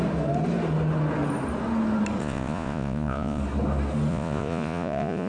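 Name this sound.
car engine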